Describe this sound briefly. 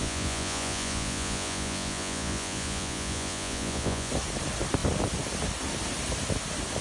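Athirappilly Falls, a large waterfall, giving a steady, even rush of falling water that fills every pitch from deep rumble to hiss.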